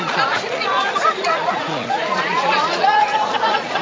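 Crowd chatter: many people talking at once in an outdoor crowd, no single voice standing out.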